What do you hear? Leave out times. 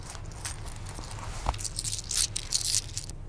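Loose coins jingling and clinking in a run of short bursts as they are handled.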